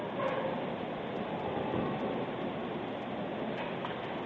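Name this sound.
crowd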